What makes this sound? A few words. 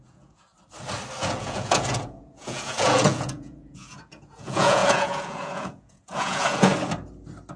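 drawer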